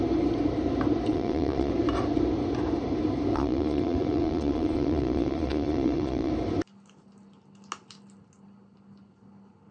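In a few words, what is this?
boiling jam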